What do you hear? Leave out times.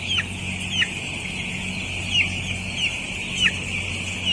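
A flock of nine-day-old broiler chicks peeping without pause, many short high chirps overlapping, over a steady low hum.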